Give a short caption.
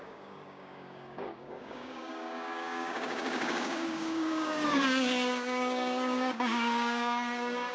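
Hillclimb prototype race cars passing one after another at full throttle. Their engines rev high.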